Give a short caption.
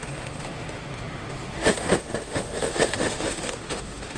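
Handling noise from a boxed string of Halloween lights with a clear plastic window: irregular crinkling, scraping and clicking of the plastic and cardboard, coming in several clusters.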